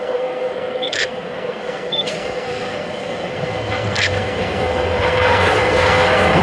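A Montreux Oberland Bernois ABe 4/4 'Alpina' electric multiple unit approaches, its rumble and motor whine building steadily louder over the last few seconds. Earlier, a camera shutter clicks three times, each just after a short beep, over a steady low hum.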